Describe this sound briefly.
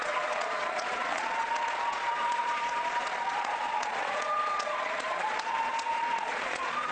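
Theatre audience applauding steadily, with long overlapping whoops from the crowd rising and falling over the clapping.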